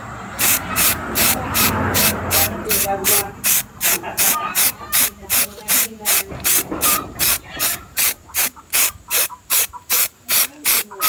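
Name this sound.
spray can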